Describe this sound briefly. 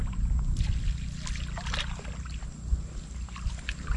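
Shallow water splashing and trickling in short bursts as hands pull floating water plants up out of a lake, over a steady low rumble.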